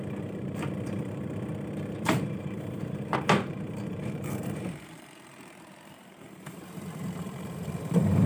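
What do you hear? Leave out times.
Sanyo twin-tub washing machine's electric motor running with a steady hum, with a few knocks of the lid and casing.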